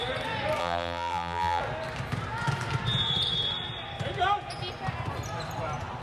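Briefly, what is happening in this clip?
Basketball game sounds in a large gym: the ball bouncing on the hardwood court, brief high squeaks now and then, and the unintelligible voices of players and spectators throughout.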